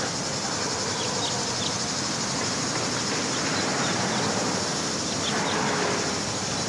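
Steady outdoor garden ambience: a continuous high insect drone over a soft even hiss, swelling slightly about five and a half seconds in.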